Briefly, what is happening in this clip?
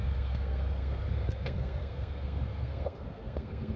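Wind buffeting the microphone over the running noise of a moving open-top sightseeing bus.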